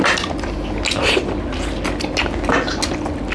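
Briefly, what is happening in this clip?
Close-miked eating: wet chewing and smacking of chicken curry and rice eaten by hand, with many small irregular clicks and fingers working on steel plates, over a steady low hum.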